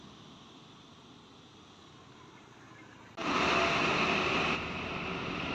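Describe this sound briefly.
Toyota HiAce minibus driving away, its engine and tyre noise fading out.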